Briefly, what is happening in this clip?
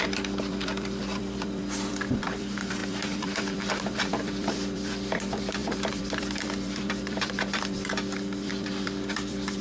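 A cloth and fingers wiping and rubbing the glass and film layers of an LCD panel to get oil off.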